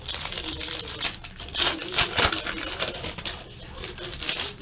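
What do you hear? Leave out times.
Foil trading-card pack wrapper being torn open and crinkled by hand.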